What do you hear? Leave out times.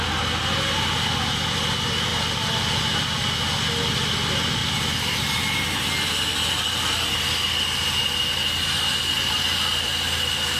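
Sawmill band saw running: a steady machine hum with a continuous high whine over it.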